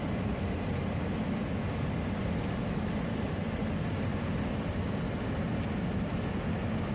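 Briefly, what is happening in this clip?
Class 18E electric locomotives pulling away from a stand.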